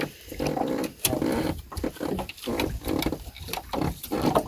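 An animal making repeated short, rough sounds, a few a second.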